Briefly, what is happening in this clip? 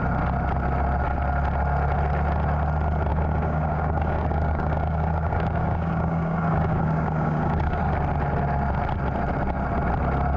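Motorcycle engine running steadily under way.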